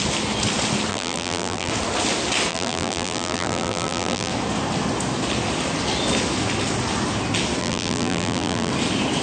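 Steady rain falling, with scattered louder drop hits.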